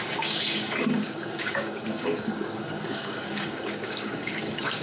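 Tap water running steadily into a bathroom sink while hands rinse homemade slime under the stream, with a few short knocks and splashes, the loudest about a second in.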